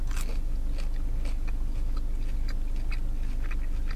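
Close-up chewing of a bitten chicken nugget: small, irregular soft crunches and mouth clicks, over a steady low hum.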